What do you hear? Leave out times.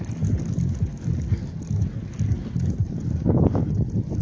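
Bicycle rolling over the crunchy playa surface.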